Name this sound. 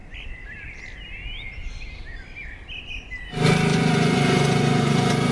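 lawn aerator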